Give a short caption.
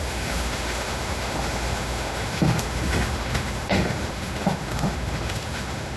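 Shrimp and tomato sauce simmering in a skillet: a steady bubbling sizzle.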